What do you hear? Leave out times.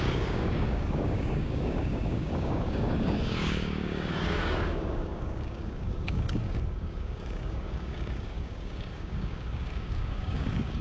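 Wind rushing and buffeting over the microphone of a camera riding on a moving road bike, with tyre noise on asphalt, swelling in gusts.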